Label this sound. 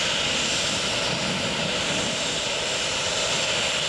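jet engine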